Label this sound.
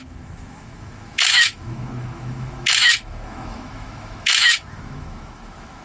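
camera shutter sound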